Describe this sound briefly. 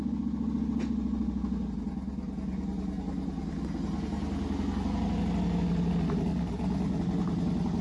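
Loud motorcycle engine running steadily at low revs as the bike rolls in slowly and stops.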